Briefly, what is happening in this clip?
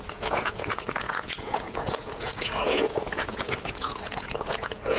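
Close-miked eating of roasted beef bone marrow: wet chewing and mouth clicks, with a small metal spoon scraping and clicking against the inside of the bone.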